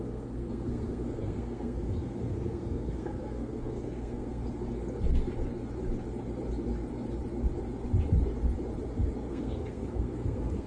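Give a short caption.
Steady water and air bubbling from aquarium filtration.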